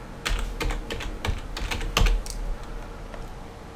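Computer keyboard typing: a dozen or so short, irregularly spaced key clicks as a name is typed into a text field.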